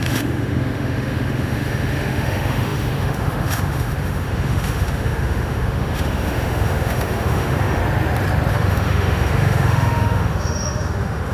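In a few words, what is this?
vehicle engine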